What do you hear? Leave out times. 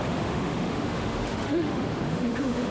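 Busy city road traffic below: a steady, unbroken wash of engine and tyre noise.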